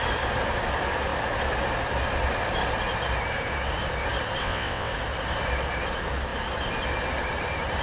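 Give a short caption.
Steady road and wind noise from a vehicle travelling along a street, with a low rumble underneath.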